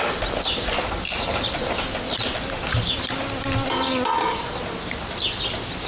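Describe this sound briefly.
Rural outdoor ambience.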